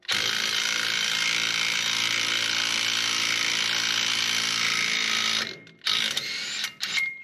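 Impact wrench hammering continuously for about five seconds, driving a lug nut to pull a knurled ARP wheel stud into the hub. It follows with two short bursts as the stud seats, and a brief metallic ring near the end.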